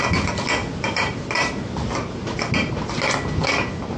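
A string of irregular light metallic clinks and knocks, some with a brief ring, from a plate-loaded dumbbell's iron plates and steel handle shifting as fabric is rolled around the handle to thicken the grip.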